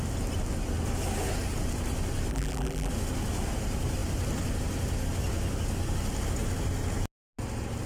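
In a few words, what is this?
car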